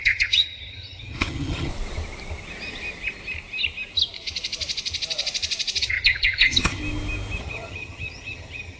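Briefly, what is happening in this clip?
Songbirds singing.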